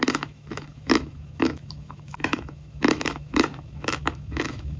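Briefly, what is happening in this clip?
Close-miked biting and crunchy chewing of a hard, pale chalky bar moulded like a chocolate bar.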